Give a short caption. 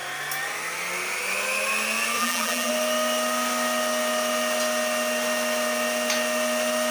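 Emsan stand mixer's motor spinning up to high speed.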